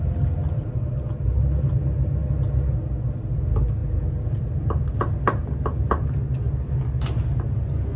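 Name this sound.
motor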